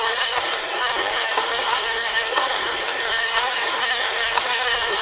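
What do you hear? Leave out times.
Shortwave time-signal reception on 10 MHz through a pocket receiver.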